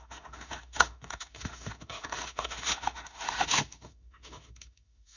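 Cardboard trading-card blaster box being torn open, with crinkling of its wrapping. A sharp snap comes about a second in, a dense run of tearing and rustling follows from about two to four seconds in, and then it dies down to faint ticks.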